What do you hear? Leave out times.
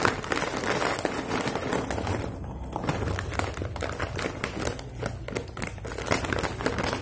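Round biscuits poured from their packet into a plastic bowl, a continuous rattling clatter with packet crinkling.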